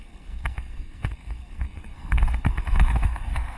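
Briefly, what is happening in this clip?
Mountain bike riding fast down a dirt singletrack: low wind rumble on the microphone, tyre noise on dirt and many short knocks and rattles from the bike over roots and rocks.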